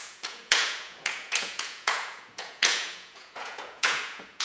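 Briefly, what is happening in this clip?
Group body percussion: many hands clapping and striking bodies, with some duller thuds, in a rhythm built on the Fibonacci sequence.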